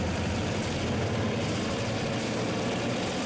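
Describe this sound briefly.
Freight train with diesel locomotives moving slowly along the track.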